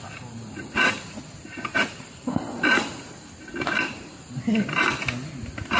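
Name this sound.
harvesting tool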